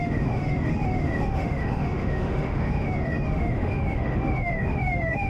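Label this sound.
siren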